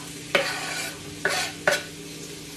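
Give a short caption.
Chopped white onion sizzling in hot olive oil in a frying pan, a steady hiss.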